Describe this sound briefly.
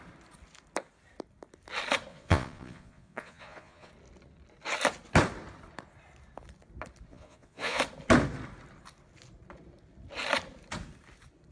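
Hockey snap shots taken off a plastic shooting board.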